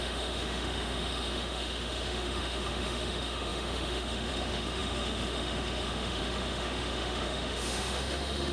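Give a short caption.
Truck-mounted borewell drilling rig running under load: the engine and air compressor drone steadily with a constant hiss of compressed air.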